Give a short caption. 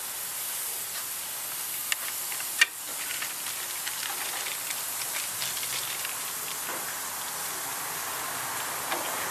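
Raw beef burger patties sizzling on a hot grill grate.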